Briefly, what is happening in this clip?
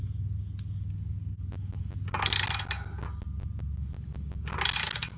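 Socket-wrench ratchet clicking as the crankshaft pulley bolt on a VW Type 1 engine is turned.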